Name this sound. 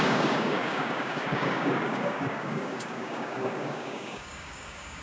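thunder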